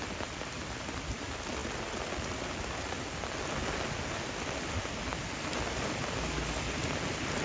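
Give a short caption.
Heavy typhoon rain pouring steadily, a dense even wash of rain noise.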